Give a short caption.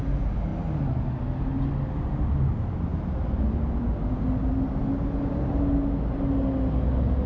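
Road traffic at a city intersection: cars passing, over a steady low rumble.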